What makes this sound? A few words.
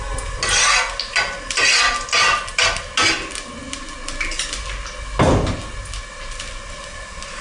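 frying oil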